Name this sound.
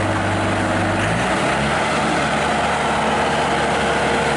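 diesel engine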